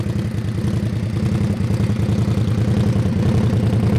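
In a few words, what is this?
motorcycle exhaust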